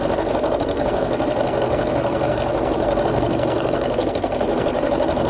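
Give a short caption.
Domestic sewing machine running steadily, its needle stitching continuously during free-motion thread painting around a fabric-painted leaf.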